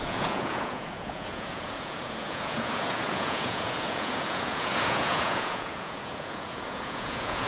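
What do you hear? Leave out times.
Baltic Sea surf breaking and washing up a sandy shore, the rush swelling several times as each wave comes in, with wind buffeting the microphone.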